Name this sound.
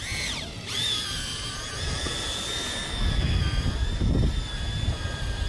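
outboard motor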